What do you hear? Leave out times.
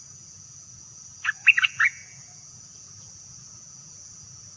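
A bulbul calling.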